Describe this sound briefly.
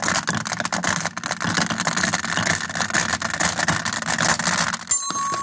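Steel marbles rolling and clattering through a wooden track into a 3D-printed plastic marble divider and dropping into its channels.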